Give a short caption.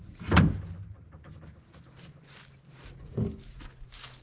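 Metal bars of a fold-down boat blind frame being lowered onto the boat: rattling and clanking.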